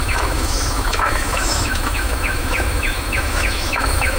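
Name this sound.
animal chirp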